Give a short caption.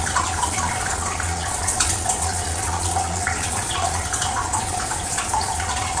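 Water running and trickling steadily in an aquarium, with many small splashes and a low hum underneath.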